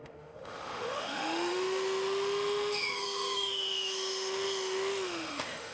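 Festool compound miter saw spinning up with a rising whine, running at full speed while its blade cuts a kerf into a wooden close fence, then winding down with a falling whine about five seconds in.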